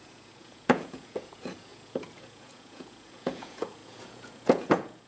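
Scattered short clicks and knocks of small shifter parts and hand tools being handled and set down on a workbench while the shifter's bushings are fitted by hand. The sharpest knocks come about half a second in and twice near the end.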